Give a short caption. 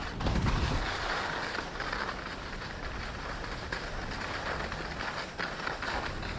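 Wind rushing over the camera microphone while skis hiss and scrape over packed snow on a downhill run.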